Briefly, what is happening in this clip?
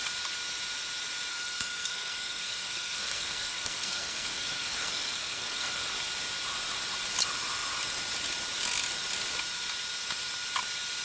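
Hand-held shower running steadily, a hiss of water spraying in a stall shower, with a few light knocks and clicks.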